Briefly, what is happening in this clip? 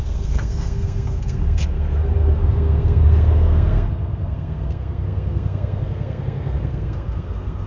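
Steady low rumble of a highway coach's engine and road noise heard from inside the moving cabin.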